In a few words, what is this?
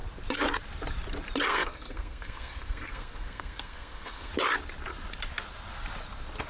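spatula and wok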